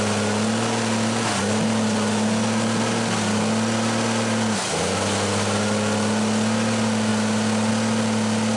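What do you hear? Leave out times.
Diesel engine of a lifted Dodge Ram mega mud truck held at high revs under full load in a mud bog. The revs drop briefly and climb straight back again and again.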